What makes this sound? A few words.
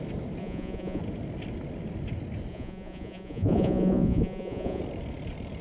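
wind noise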